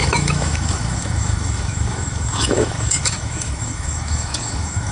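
Bowls and eating utensils clinking, with a few sharp clinks: one right at the start and another about three seconds in. A steady low hum sits underneath.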